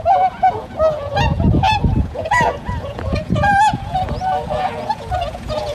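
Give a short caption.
A flock of swans calling: many honking calls overlapping without a break.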